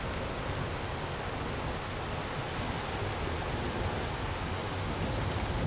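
Thunderstorm: a continuous low rumble of thunder with a steady hiss over it, swelling briefly about five and a half seconds in.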